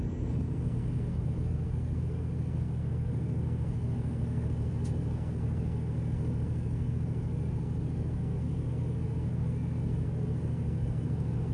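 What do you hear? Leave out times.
Peterbilt 379's straight-piped Detroit Diesel Series 60 engine running steadily at highway speed, heard from inside the cab as a deep drone.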